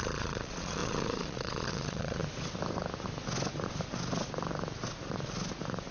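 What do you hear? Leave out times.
Domestic cat purring softly and continuously.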